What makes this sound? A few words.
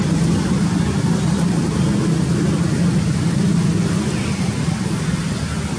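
vehicle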